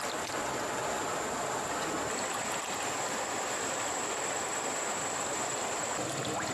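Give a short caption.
Steady trickle of water running into a muddy, water-filled pit.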